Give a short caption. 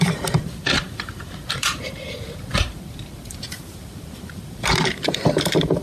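A Hexbug Witch Doctor toy battlebot being handled: scattered light plastic clicks and taps.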